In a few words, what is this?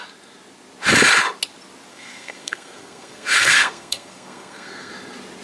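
breath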